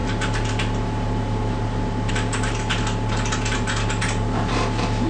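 Typing on a mechanical keyboard: quick runs of key clicks, a pause of about a second and a half, then another run and a few scattered keystrokes, over a steady low hum.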